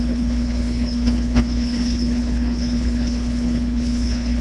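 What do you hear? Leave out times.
Steady mechanical hum with one strong, unchanging low tone.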